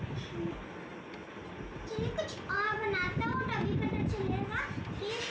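Children's high-pitched voices, calling and chattering, loud from about halfway through; only faint background noise before that.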